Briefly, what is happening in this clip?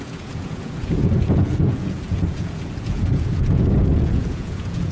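Thunderstorm: steady rain with several long rolls of low thunder rumbling over it.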